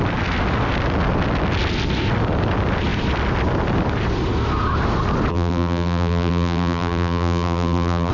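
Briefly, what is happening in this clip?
Rental go-kart engine running flat out, heard from on board the kart, its pitch climbing on the straights and dropping back through the corners.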